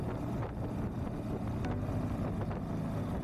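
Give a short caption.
Honda CB190R's single-cylinder engine running at a steady cruise, with wind noise on the microphone.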